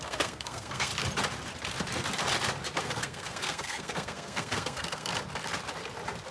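Wooden dock timbers cracking and splintering as a large yacht's bow crushes into the pier edge: a dense, continuous run of crackles and crunches, with the sharpest snaps about half a second in and near the end.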